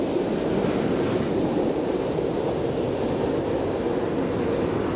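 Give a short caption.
Railjet passenger train rolling past on electrified track.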